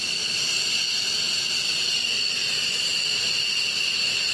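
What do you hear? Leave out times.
An F-15E Strike Eagle's twin turbofan engines running on the ground: a steady, high-pitched jet whine of several shrill tones over a rushing hiss.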